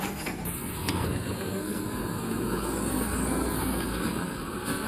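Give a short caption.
Garbage truck engine revving up and falling back several times while the truck works on trash, with a few sharp knocks among it.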